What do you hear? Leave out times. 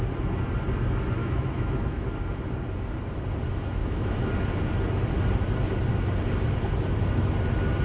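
Steady road and tyre noise of a car cruising at highway speed, heard from inside the cabin, with a deep low rumble and a faint high whine.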